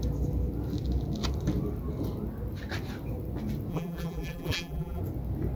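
Handling noise: soft scattered taps and rustles over a low rumble, with one sharper click about four and a half seconds in.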